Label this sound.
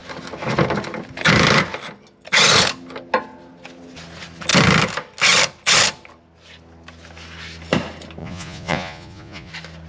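impact wrench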